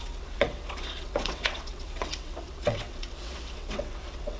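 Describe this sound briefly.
Wooden spoon stirring a pot of pepper soup with chunks of meat and plantain.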